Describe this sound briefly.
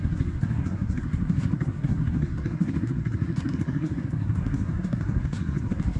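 A Honda Wave underbone's single-cylinder four-stroke engine idling steadily through a stainless H2 aftermarket exhaust, giving an even, rapid pulse.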